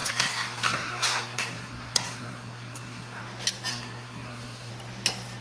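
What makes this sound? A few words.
chopsticks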